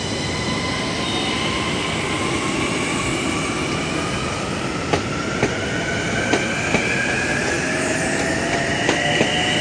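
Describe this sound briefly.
Long Island Rail Road M9 electric train accelerating out of a station: its traction motors whine in several tones that rise steadily in pitch, with clicks from the wheels over rail joints coming faster as it gains speed.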